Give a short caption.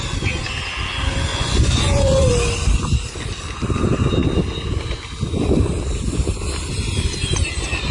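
Wind buffeting the microphone, with the faint whine of a small radio-controlled model airplane's motor and propeller rising and falling in pitch as the plane flies past.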